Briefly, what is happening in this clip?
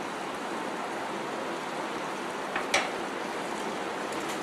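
Sugar-and-water syrup at a rolling boil in a nonstick frying pan, a steady bubbling hiss.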